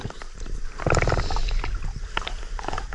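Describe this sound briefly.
Muffled underwater sound of a river, heard from a camera below the surface: scattered small clicks and crackles in the water.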